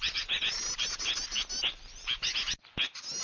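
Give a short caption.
Bird-lure recording of small songbirds chirping and twittering in a dense, rapid run of high-pitched calls.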